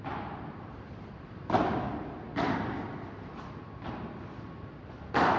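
Padel rally: six sharp pops of the ball off the rackets, the court and the glass walls, a second or so apart. Each hit rings briefly in the echoing indoor hall, and the loudest come in the middle and near the end.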